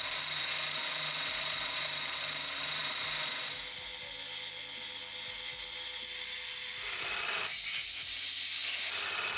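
Milling machine running with an end mill cutting steel as it roughs out a large bored hole: a steady machine whine and cutting hiss, growing harsher and louder for about a second and a half near the end.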